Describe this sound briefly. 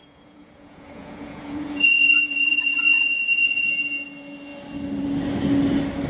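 Intermodal freight train of tank-container wagons rolling past.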